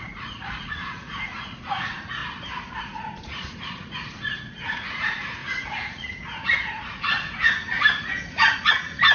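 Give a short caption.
A pack of civet-hunting dogs barking and yelping in rapid, overlapping yips while on the chase.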